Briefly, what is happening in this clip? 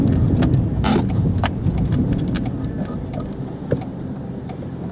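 Car cabin noise while driving.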